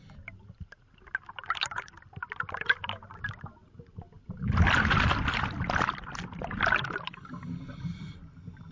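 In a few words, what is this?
scuba bubbles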